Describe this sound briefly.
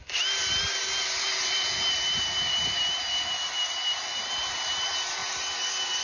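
Handheld power grinder with a sanding disc running at speed against a horse's hoof wall.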